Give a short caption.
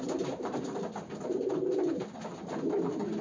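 A loft full of stawak fancy pigeons cooing continuously.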